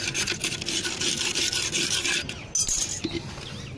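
A hand scraping and rubbing leftover soil out of the inside of an empty flowerpot: a dense rasping that stops about two and a half seconds in, followed by a single sharp knock.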